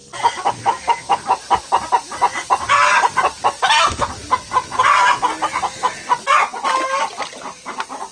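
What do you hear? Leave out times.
Farm animals calling.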